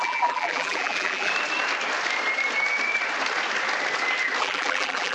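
Audience applauding, steady dense clapping, with a few long high-pitched calls rising over it in the first few seconds.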